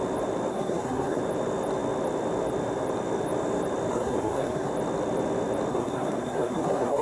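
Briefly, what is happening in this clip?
Steady car driving noise, engine and tyres on the road at a constant speed, with a faint steady high whine.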